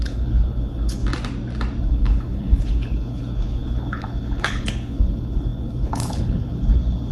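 Boiled crawfish and crab shells being cracked and peeled by hand, with scattered sharp cracks and crackles, the loudest about a second in, around four and a half seconds in and near the end, along with chewing.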